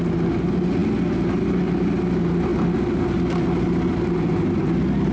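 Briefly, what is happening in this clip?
Engines of two drag-racing motorcycles running steadily at idle on the starting line, waiting to launch.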